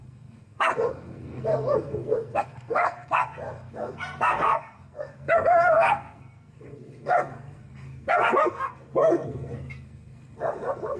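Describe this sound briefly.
Dogs barking.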